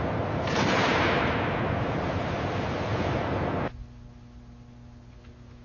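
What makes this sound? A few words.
parts handling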